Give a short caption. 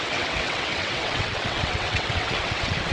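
Heavy rain pouring steadily, a dense, even hiss.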